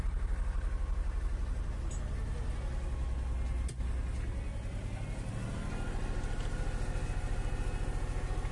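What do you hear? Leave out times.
Zetor 5011 tractor's diesel engine running steadily while it pulls a plough.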